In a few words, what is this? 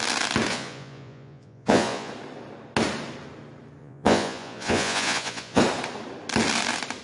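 fireworks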